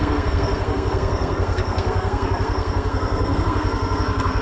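Motorcycle engine running steadily with an even, rapid low pulse and no change in revs.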